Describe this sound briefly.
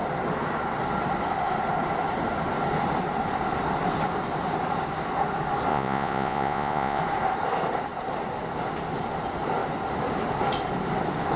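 JR East 211 series electric multiple unit running along the line, heard from inside the front cab: a steady, continuous running noise with a constant whine.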